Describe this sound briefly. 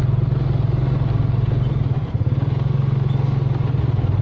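Diesel engine of a Mitsubishi Fuso 220PS self-loader truck running steadily at low speed while hauling a Hitachi Zaxis 200 excavator on its deck.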